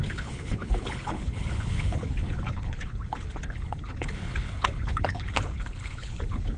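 Steady low rumble of wind on the microphone, with scattered knocks and clicks from footsteps and gear on a small aluminium boat's hull.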